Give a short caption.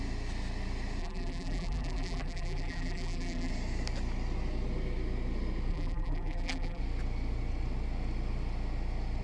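Car driving at a steady speed: the engine and the tyres on the road make a steady low rumble inside the car. There are a few faint ticks.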